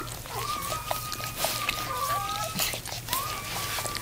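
Newborn Kuvasz puppy whining in two long, thin, high-pitched cries, the second starting about three seconds in, while nursing at the mother, with small wet clicks of suckling in between.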